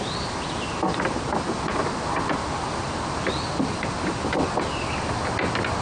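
Short, sharp clicks and taps, about a dozen scattered over several seconds, as a pedal-drive cartridge is seated and fitted by hand into the drive well of a Hammerhead Kayaks Bull Shark fishing kayak; the sharpest click comes near the end.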